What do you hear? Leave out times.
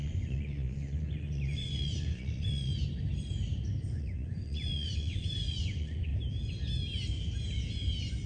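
Wild birds singing: long runs of quick, repeated down-slurred chirps with a few short breaks, over a steady low rumble.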